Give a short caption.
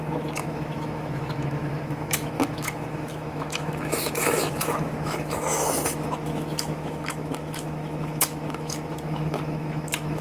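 Close-miked chewing, lip smacks and wet mouth clicks of a person eating boiled chicken and vegetables by hand, scattered irregularly. A steady low hum runs underneath.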